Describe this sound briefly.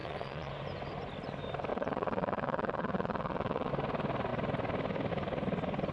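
Boeing AH-64 Apache attack helicopter in display flight.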